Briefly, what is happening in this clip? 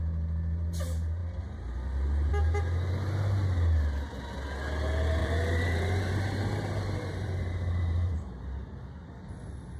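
Front-loader garbage truck's diesel engine idling steadily.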